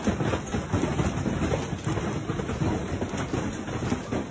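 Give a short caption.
Heavy hail and rain pelting down in a storm: a dense, steady clatter of countless small impacts.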